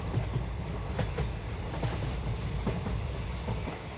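Passenger train running on the rails, heard from inside the coach: a steady low rumble with irregular clicks from the wheels passing over rail joints.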